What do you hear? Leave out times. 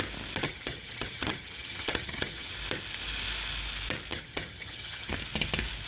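Fireworks display at close range: a rapid, irregular run of sharp bangs and cracks from bursting shells and comets, over a hiss from ground fountains spraying sparks. The hiss swells and fades a few times while the bangs go on throughout.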